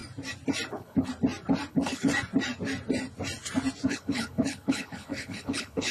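Pedicure blade scraping hardened skin off a toe in quick, short strokes, about four a second.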